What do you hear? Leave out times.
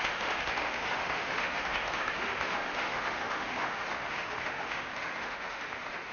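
Audience applauding steadily.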